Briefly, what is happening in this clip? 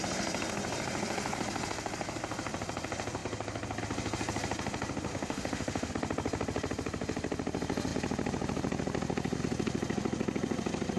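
Tandem-rotor Boeing Vertol CH-46 Sea Knight-type helicopter lifting off and climbing with a long line beneath it. Its two rotors beat rapidly and steadily over its running twin turboshaft engines, loud throughout.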